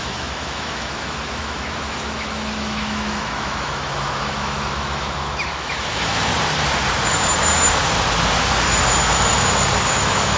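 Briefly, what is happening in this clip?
Road traffic on a multi-lane road.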